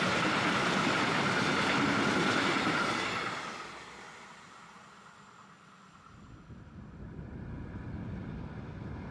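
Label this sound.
freight train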